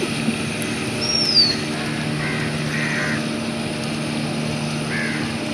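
Crows cawing a few times over a steady low hum, while another bird gives a high, falling whistled call once. A few soft knocks come near the start.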